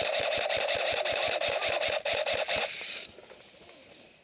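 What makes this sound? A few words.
airsoft gun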